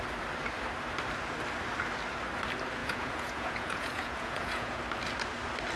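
A person eating from a plate: scattered short, sharp clicks and ticks that come more often toward the end, over a steady hiss.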